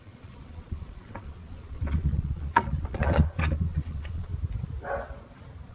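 Honeybees buzzing around an open hive, with a low rumble and a few sharp knocks for about two seconds midway as the wooden hive and nuc boxes are handled.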